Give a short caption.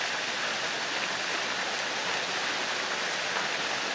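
Ornamental fountain jets splashing back into a pond: a steady, even rush of falling water.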